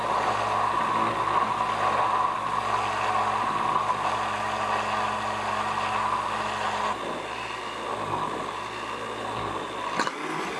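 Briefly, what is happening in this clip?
Handheld immersion blender switching on and running steadily with its blade in a glass mason jar, whipping egg and oil into mayonnaise.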